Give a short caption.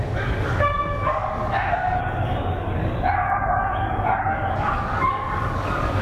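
A dog yipping and whining again and again in high-pitched cries, over the murmur of people talking.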